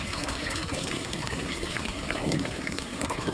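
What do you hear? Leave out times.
Water sloshing and trickling in a drinking trough as desert bighorn sheep drink at it, with scattered small splashes and laps.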